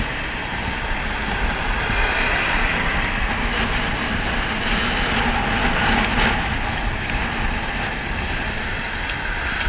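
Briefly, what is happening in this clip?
Wind rushing over a helmet-mounted camera while riding a road bike on a street, with tyre noise and cars passing close alongside, swelling as they go by.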